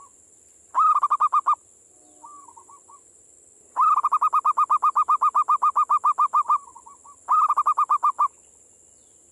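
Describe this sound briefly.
Zebra dove (perkutut) calling.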